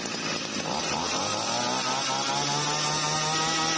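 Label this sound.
brush cutter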